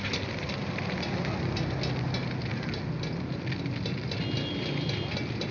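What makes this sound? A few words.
frying egg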